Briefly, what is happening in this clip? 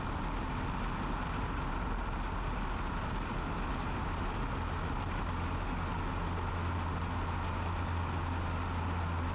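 Light aircraft's engine and propeller running at takeoff power through the takeoff roll, liftoff and climb, a steady low drone. Heavy wind rush over the camera mounted outside under the wing.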